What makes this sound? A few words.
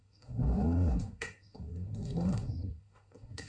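electric motor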